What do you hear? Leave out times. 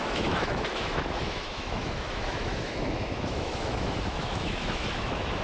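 Surf washing and churning over a shallow reef, with wind buffeting the microphone in a steady rumble.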